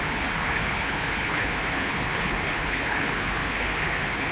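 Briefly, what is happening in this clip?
Rice blender machine running steadily, with rice pouring into its hopper: a dense, even machine noise with a steady high hiss and whine.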